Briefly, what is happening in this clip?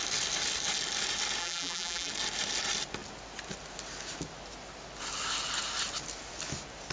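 Stiff-bristle stencil brush rubbed in small circles over a plastic stencil on a painted wooden board: a steady, dry brushing rustle.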